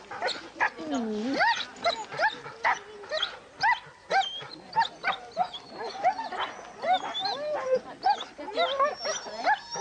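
Harnessed Siberian huskies barking and yelping in a dense, rapid clamour, several short calls a second, the eager noise of sled dogs keyed up to run.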